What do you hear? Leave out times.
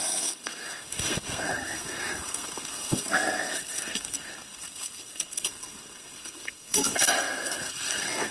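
Light, irregular metallic clicks and rattles of fencing wire being twisted and wrapped by hand around a steel gate upright and the wire netting.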